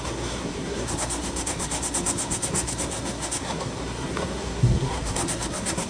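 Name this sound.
colored pencil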